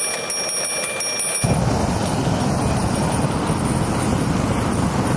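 A knockoff Lightning McQueen toy rings with a high, pulsing bell-like tone. About a second in, a flamethrower is turned on it and a steady, loud rushing roar of flame takes over, with the ringing faintly under it.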